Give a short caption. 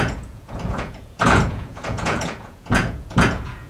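Barn door being banged repeatedly.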